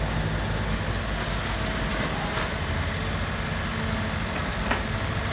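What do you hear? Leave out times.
Komatsu PC30 mini excavator's diesel engine running steadily as the machine works itself onto a dump truck bed.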